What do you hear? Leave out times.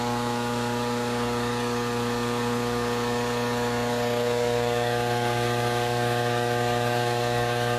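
Petrol-engine inflator fan running close by, blowing cold air into a hot-air balloon envelope during cold inflation.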